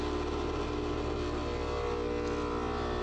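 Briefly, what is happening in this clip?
A heat pump's outdoor unit running, its compressor sounding horrible: a loud, steady mechanical drone over a low hum.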